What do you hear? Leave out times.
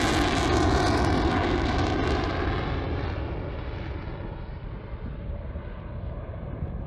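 Su-22 Fitter fighter-bomber's AL-21F-3 afterburning turbojet on a low pass.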